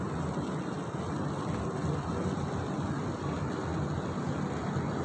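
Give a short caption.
Steady outdoor city ambience: a constant hum of road traffic with distant voices mixed in.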